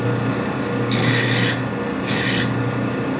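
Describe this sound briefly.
A transmission part being filed down by hand to a measured thickness.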